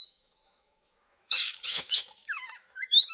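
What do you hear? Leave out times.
Oriental magpie-robin (kacer) calls, used as a bird-trapping lure.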